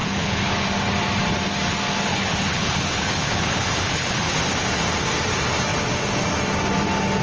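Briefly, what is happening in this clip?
Combine harvester with a stripper header working a wheat field: a steady engine and machinery drone with held tones.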